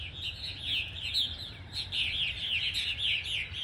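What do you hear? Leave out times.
Purple martins calling at their nest housing: quick runs of chirps.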